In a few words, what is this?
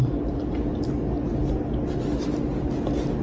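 handling sounds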